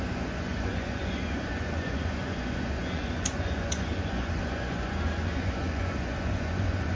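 Two sharp clicks about half a second apart near the middle, plastic clips on the fuel-injector connectors snapping into place, over a steady low hum in the background.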